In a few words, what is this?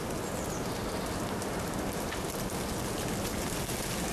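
outdoor ambience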